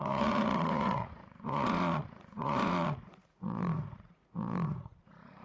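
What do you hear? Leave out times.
Bison bellowing.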